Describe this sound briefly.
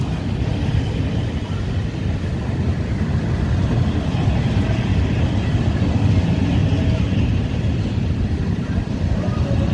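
Passenger coaches of a train rolling past along the platform: a steady rumble of steel wheels on the rails.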